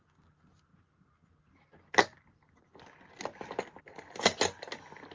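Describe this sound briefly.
Intermittent sharp clicks and knocks of hard objects.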